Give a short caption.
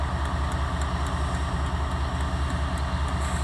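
DL-class diesel-electric locomotive idling steadily at a standstill, a deep, even engine note.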